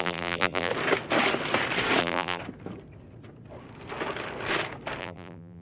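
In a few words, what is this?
wrapping paper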